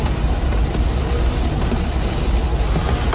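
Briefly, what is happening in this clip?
Rollover car wash machinery and its spinning foam brushes heard muffled from inside the car as a steady low rumble, with scattered light ticks of water drops on the body and glass.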